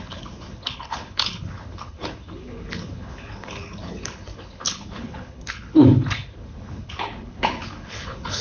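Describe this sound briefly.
Close-miked chewing and lip-smacking of a person eating rice by hand, with many small wet mouth clicks.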